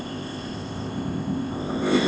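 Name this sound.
cough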